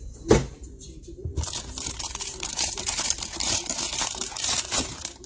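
A single knock about half a second in, then the foil wrapper of a Panini Playbook football card pack crinkling and tearing as it is ripped open by hand, for about three and a half seconds.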